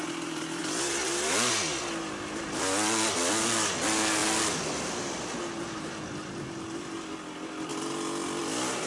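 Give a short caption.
Single-cylinder YZ400 engine in a Yamaha Blaster ATV, ridden along a tight trail: the engine revs up and down again and again as the throttle is opened and closed, with bursts of loud rushing noise as it pulls hardest.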